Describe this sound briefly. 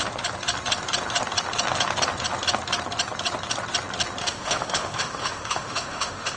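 Handmade 12 V DC model dual-power motor-ship engine running: home-wound coil motors driving popsicle-stick reduction gears, a flywheel and a propeller, giving a fast, even rattling clatter.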